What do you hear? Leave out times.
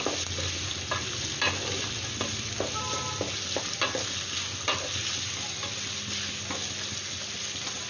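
Sliced onions frying on high flame in oil in a metal kadhai: a steady sizzle. A wooden spatula stirring them scrapes and knocks against the pan with scattered sharp clicks.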